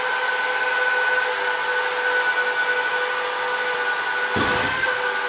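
Four counter-rotating shrouded propellers on an RC car, spun by brushless motors, running steadily with a high whine over a hiss of rushing air. There is a brief low thump about four and a half seconds in.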